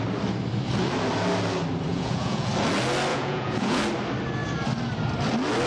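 Bigfoot monster truck engine revving hard in repeated surges, its pitch climbing and dropping with the throttle during a freestyle run.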